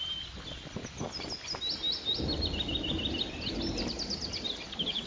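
Small birds singing in rapid runs of high chirps and trills over the babble of a shallow stream running over rock. A low rumble rises about two and a half seconds in and dies away about two seconds later.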